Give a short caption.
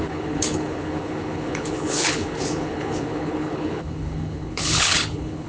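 Conveyor pizza oven running with a steady hum, with several short metal clinks and knocks of pizza pan and peel.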